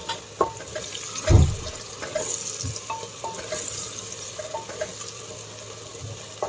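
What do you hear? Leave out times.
A splash of water in a pressure cooker of hot onions and spices, sizzling, while a wooden spatula stirs and scrapes the masala with scattered knocks against the pot.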